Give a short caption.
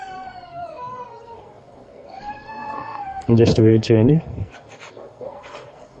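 Two faint, drawn-out high-pitched cries.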